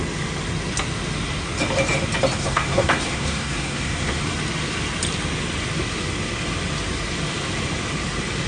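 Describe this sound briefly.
Bok choy blanching in a shallow pan of water at a full boil: a steady bubbling hiss.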